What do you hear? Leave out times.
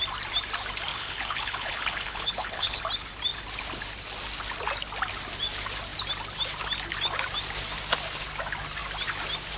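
Many short, high-pitched chirps and squeaks, some repeating at an even pace and others in quick runs, over faint rustling and small clicks.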